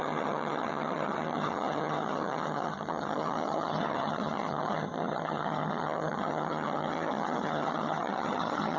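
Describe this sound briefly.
Mountain stream rushing over a rocky cascade: a steady, even rush of white water.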